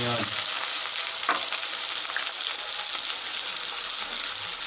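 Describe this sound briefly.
Sliced onions sizzling steadily in hot oil in a metal kadai, being fried until reddish-brown.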